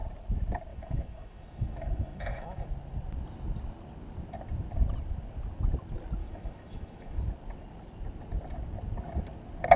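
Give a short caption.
A hooked muskie thrashing and splashing in the water beside a fishing boat as it is netted.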